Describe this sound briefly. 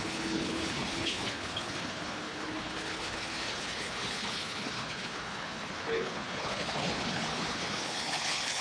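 Busy road traffic passing close by: lorries, motorbikes and cars running past with engine and tyre noise.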